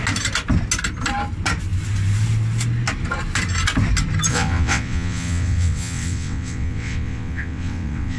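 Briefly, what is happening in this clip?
Clicks, knocks and plastic crinkling from a metal tortilla press as masa is pressed flat between plastic sheets, with two heavier thumps, over a steady low mechanical rumble.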